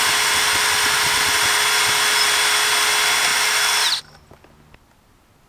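DeWalt brushless cordless drill/driver running at a steady speed as it backs out the screws holding an old floodlight fixture to the wall box. It stops abruptly about three and a half seconds in, followed by a few faint clicks.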